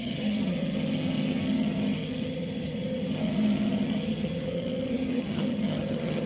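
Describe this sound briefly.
Rally car engine at full throttle on a loose gravel stage.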